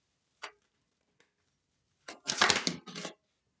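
Tarot cards being shuffled by hand: a faint tap about half a second in, then a short burst of card noise a little past halfway.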